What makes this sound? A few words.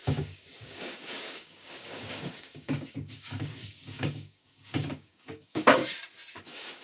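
broom handle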